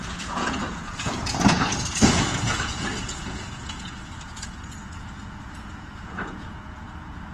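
High-reach demolition excavator breaking concrete with its crusher jaws: loud cracking and crunching crashes in the first three seconds. After that the machine's engine runs steadily, with one knock about six seconds in.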